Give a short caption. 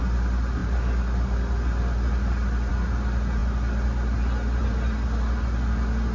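ABB N5 rail car in motion.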